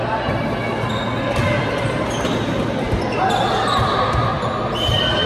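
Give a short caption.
Light volleyball being played in a large, echoing sports hall.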